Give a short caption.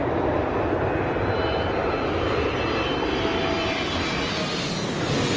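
Twin-engine jet airliner passing low overhead with its landing gear down: a steady jet roar with faint engine whine tones that drop slightly in pitch.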